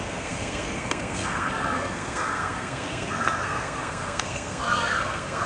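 A crow cawing, several short calls in a row, over a steady low background rumble, with a few faint sharp clicks between the calls.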